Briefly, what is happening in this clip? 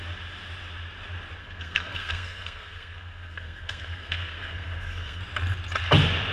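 Ice hockey play heard on the ice: skates scraping against a steady low hum.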